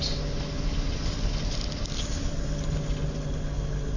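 Cabin noise inside a Toyota Coaster minibus driving downhill: a steady engine and tyre drone with a few light rattles and clinks.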